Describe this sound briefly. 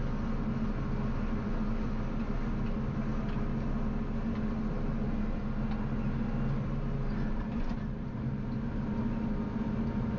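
Engine of a snow-blowing machine running steadily at a constant speed while clearing snow.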